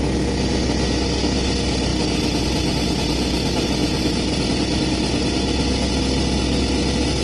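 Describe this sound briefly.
An engine runs steadily at an even pitch.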